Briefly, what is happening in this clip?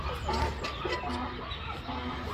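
Farmyard hens clucking in short, scattered calls.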